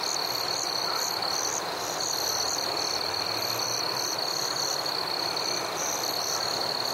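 Crickets and other night insects chirping: a steady high trill with irregular pulsed chirps above it over a faint outdoor hiss, fading in at the start.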